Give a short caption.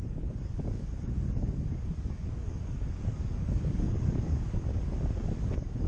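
Wind buffeting the microphone of a camera on a tandem paraglider in flight.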